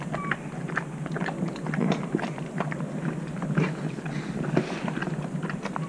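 Shar pei puppies suckling from their mother: faint, irregular wet sucking and smacking clicks.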